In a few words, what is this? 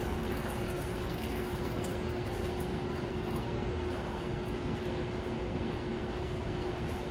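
water trickling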